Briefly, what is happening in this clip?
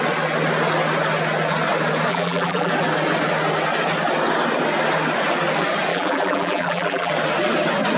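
Motorboat engines droning over a steady rush of water and wind noise.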